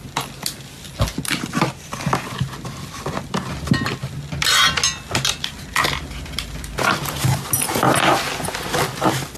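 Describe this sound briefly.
Things being handled at close range: scattered clicks and knocks with rustling and crinkling.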